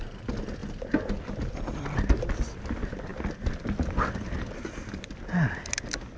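Mountain bike riding down a dirt trail: tyres rolling on dirt, with irregular knocks and rattles from the bike over bumps.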